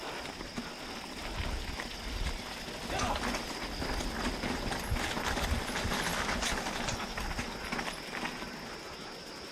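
Mountain bike rattling and clattering over a rough trail, with sharp knocks about three and six and a half seconds in and a low wind rumble on the microphone. It eases off over the last few seconds.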